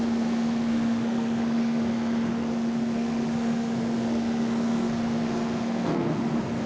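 Steady machine hum with a constant low-pitched tone over a bed of noise, with a brief knock about six seconds in.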